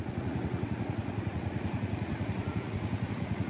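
Motorcycle engine running at low revs, a steady, even low throb.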